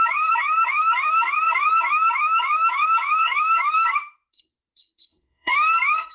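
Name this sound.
alarm siren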